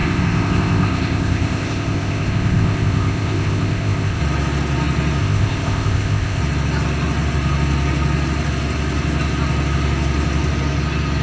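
Ferry's engine running steadily under way: a constant low drone with a rush of water and wind over it.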